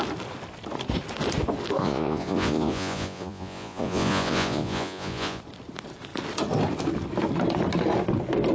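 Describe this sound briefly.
Plastic sliding-door panel of a minivan being handled and worked into place against the door frame: rustling and scraping plastic with a run of irregular clicks and knocks.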